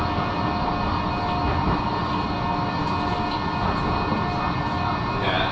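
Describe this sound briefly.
Blackpool electric tram running along its line, heard from on board: a steady rumble and running noise with a faint steady whine of several tones.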